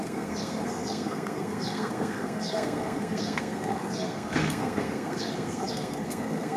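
A run of short high chirps, each a quick downward sweep, repeating about once a second over steady background noise, with one sharp click about four and a half seconds in.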